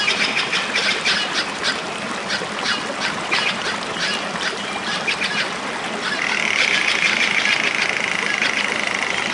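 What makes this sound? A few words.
animal calls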